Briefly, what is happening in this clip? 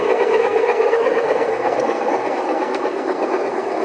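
A G-scale model train rolling along garden track, a steady rumble that fades slowly as the train moves away.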